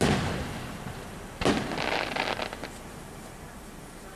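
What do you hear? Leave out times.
Aerial firework shells bursting.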